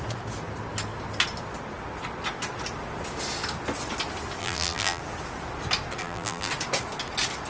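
Scattered light clicks and clinks of small pit-bike parts being handled, over steady outdoor background noise with a low hum that fades out about a second in.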